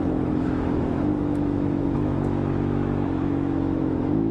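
Yamaha FZ-S V1 single-cylinder engine running loudly through an exhaust with its dB killer partly cut out. The engine speed lifts slightly a few times and steps up near the end.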